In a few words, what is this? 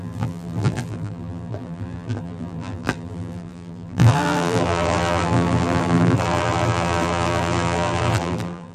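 blender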